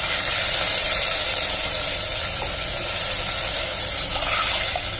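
Tamarind water ladled into a hot clay pot over oil and fried spices: a steady hiss of liquid pouring and sizzling against the hot pot.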